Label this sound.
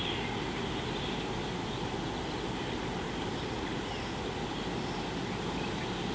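birds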